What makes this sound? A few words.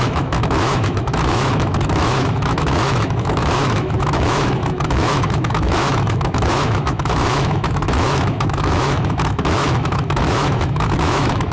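dragster engine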